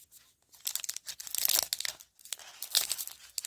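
A baseball card pack's crimped wrapper being torn open by hand, with crinkling of the wrapper. The tearing starts about half a second in and comes in two spells with a short pause between.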